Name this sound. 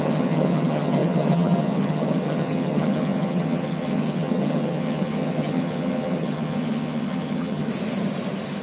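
thunder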